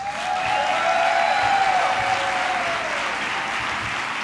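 A large audience applauding, with one long held cheer over it that trails off about three seconds in.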